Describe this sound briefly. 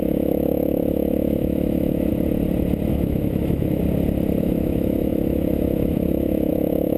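Enduro motorcycle engine running at speed.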